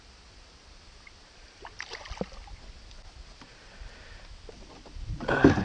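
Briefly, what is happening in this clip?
Irregular splashes and knocks against a small boat's hull as a hooked fish thrashes at the surface beside it and is brought to the landing net.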